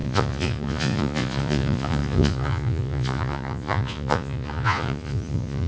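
Light, irregular clicks and rustles of a plastic card sleeve and rigid toploader as a trading card is slid into them by hand, over a steady low hum.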